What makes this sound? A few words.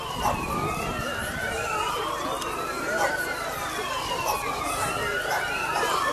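siren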